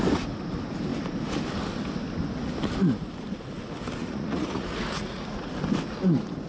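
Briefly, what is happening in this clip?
Steady wind rushing over the microphone, with a few sharp knocks.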